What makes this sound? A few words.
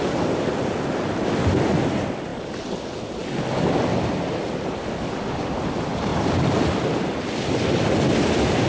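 waves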